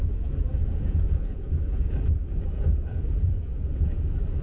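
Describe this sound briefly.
Airliner cabin noise while taxiing after landing: a steady low rumble from the engines and the rolling aircraft.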